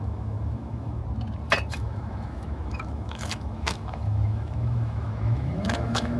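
Steady low rumble of road traffic. About five and a half seconds in, a vehicle engine rises in pitch and then holds a steady hum. A few sharp clicks and taps are scattered through.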